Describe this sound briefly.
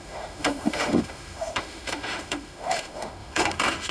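Scattered light clicks and knocks of handling.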